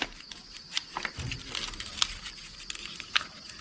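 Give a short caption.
Plastic motorcycle headlight housing parts clicking and knocking against each other as they are handled and test-fitted, over steady cricket chirring.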